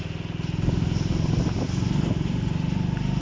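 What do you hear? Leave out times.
A motor vehicle's engine running with a steady low rumble while riding along a road.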